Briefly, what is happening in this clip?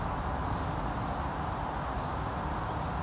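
Crickets and other insects chirping steadily, a high-pitched trill with a repeating chirp, over a faint low background rumble.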